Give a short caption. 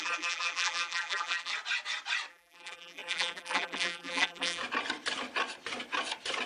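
Steel hand file scraping along the edge of a pallet-wood paddle in rapid back-and-forth strokes.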